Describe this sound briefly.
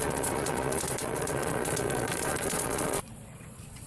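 Hot steel sickle blade quenched in a water trough, hissing in a few short bursts.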